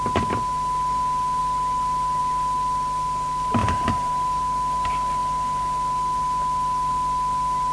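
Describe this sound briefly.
Maxcom 30E FM CB radio receiving a test signal.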